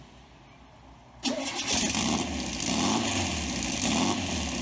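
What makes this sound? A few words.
car engine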